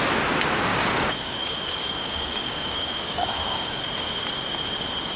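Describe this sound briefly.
Night insects, crickets, chirring in a steady high continuous trill.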